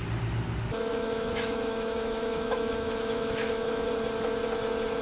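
Steady background hum that switches abruptly to a higher-pitched hum about half a second in, with a few faint ticks.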